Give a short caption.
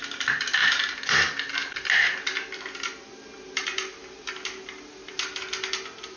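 Scattered knocks and clicks of a small plastic toy boat and syringe being handled against a bathtub.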